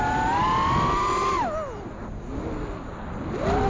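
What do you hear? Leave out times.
FPV quadcopter's brushless motors whining, the pitch climbing slowly with throttle.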